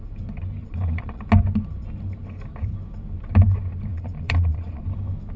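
A boat's motor running steadily at slow cruising speed, with four sharp knocks or rattles spread through.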